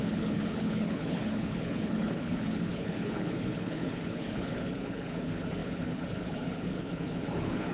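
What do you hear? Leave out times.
Mercedes-Benz 1120 truck's diesel engine running steadily under way, heard from inside the cab along with road noise.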